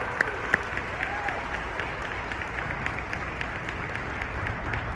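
Audience applauding after a skating routine, a dense patter of hand claps with a few sharp single claps near the start, slowly dying down.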